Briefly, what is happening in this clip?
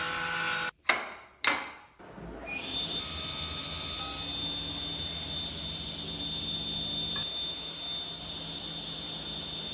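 Woodworking power tools in a string of short cuts: a combination woodworking machine's motor running steadily with a high whine.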